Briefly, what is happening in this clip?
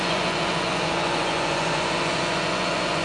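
Engine of a heavy Hyster forklift running steadily at low speed, a steady low hum.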